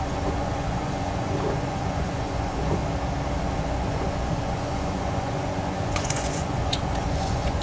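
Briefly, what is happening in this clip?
Steady background hum, with a few level tones over a low rumble.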